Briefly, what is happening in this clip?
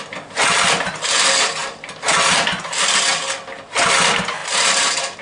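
5 hp Briggs & Stratton single-cylinder engine being pull-started: about six rope pulls with the engine turning over.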